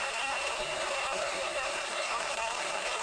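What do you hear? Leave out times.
Hot Wheels Corkscrew Crash track's motorized speed boosters running: a steady electric whir that holds one pitch.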